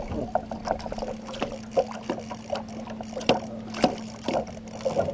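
Water knocking and splashing irregularly against the hull of a small aluminum fishing boat while it trolls, over a steady low hum from its running motor.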